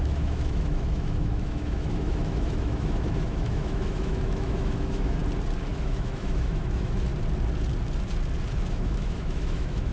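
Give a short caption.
A Suzuki EECO's 1.2-litre engine running while the van drives, with a steady low road rumble. The engine note shifts a little now and then as the speed changes.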